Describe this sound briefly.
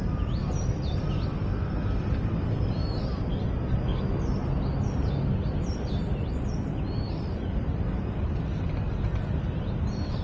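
Birds chirping in many short, high calls over a steady low rumble of background noise.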